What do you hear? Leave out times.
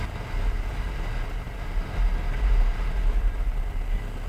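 BMW GS boxer-twin motorcycle running at road speed, with wind rushing over a bike-mounted microphone.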